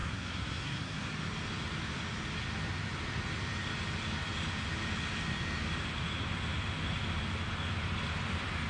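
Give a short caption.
Distant low rumble of an ET22 electric locomotive hauling a heavy train as it approaches, growing slowly louder.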